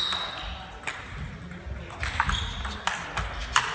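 Table tennis balls clicking irregularly on tables and bats, from several games in play at once.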